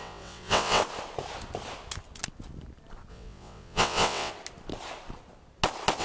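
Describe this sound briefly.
Springfield XD(M) pistol, a Spencer Race Guns build with a red-dot optic, firing quick pairs of shots, about fifteen in all.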